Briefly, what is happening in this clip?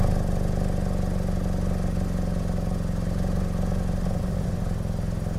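Mazda CX-5 small SUV heard from outside at the rear.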